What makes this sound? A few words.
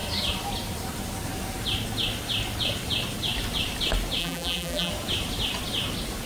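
forest ambience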